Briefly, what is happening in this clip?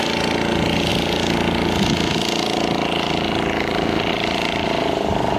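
Outboard motor of a small fishing boat running steadily under way, over a steady wash of wind and surf, with a few short thumps.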